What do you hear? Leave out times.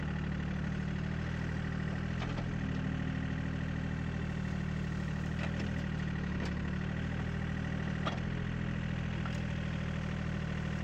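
Hitachi EX30 mini excavator's diesel engine running steadily as the machine works, with scattered sharp clicks and knocks as the bucket rakes through dry grass and brush.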